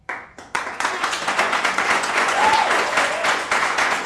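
Audience applauding, breaking out about half a second in and holding steady, with a brief voice call from the crowd partway through.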